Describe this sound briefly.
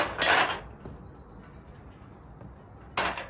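Metal clanking of a foundry crucible and its steel lifting tongs being handled and set down.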